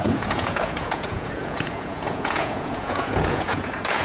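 Skateboard on concrete: the wooden deck clacks and knocks a few times, the loudest clack about four seconds in, over the rumble of the wheels.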